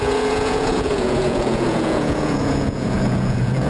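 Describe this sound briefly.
Super truck's racing engine heard from inside the cab at racing speed.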